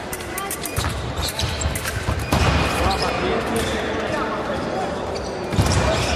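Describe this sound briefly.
Fencers' footwork thudding and stamping on a sports hall's wooden floor, with sharp blade clicks and voices echoing in the large hall.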